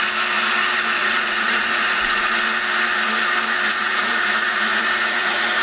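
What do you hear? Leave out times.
Small metal-cutting bandsaw running steadily as its blade cuts through half-inch tellurium copper plate.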